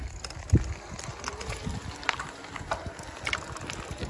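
Riding a bicycle on a rough lane: wind on the microphone and tyres rolling over the surface, with a few short knocks and rattles from the bike.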